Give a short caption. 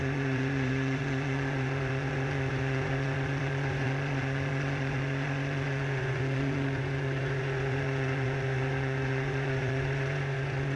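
Sport Cub RC model airplane's motor and propeller running steadily in flight, heard from a camera mounted on the plane: a constant drone with rushing air over it.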